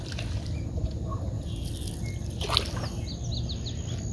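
Birds chirping, with one brief louder call about two and a half seconds in, over a steady low rumble.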